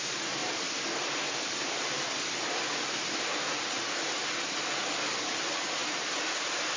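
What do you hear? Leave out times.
Water spraying steadily onto a carpet being washed: a continuous, even rush with no breaks.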